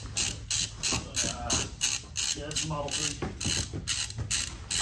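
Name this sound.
ratchet wrench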